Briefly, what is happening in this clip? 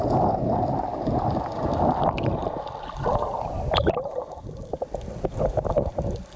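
Muffled water sloshing and gurgling around a camera held underwater by a swimming snorkeler, with irregular knocks and bumps from the water and handling.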